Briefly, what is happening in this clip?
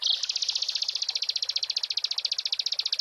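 Bar-winged prinia (ciblek) singing its long, very rapid, high-pitched trill in three bouts.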